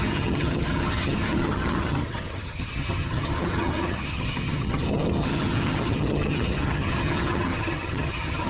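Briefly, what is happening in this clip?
Full-suspension mountain bike (Kona Process 153) ridden down a dirt trail: tyres rumbling over dirt and roots, the bike rattling over bumps, and wind buffeting a chest-mounted microphone. The noise dips briefly several times as the terrain or speed changes.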